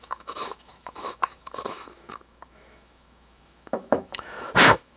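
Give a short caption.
Wood on wood.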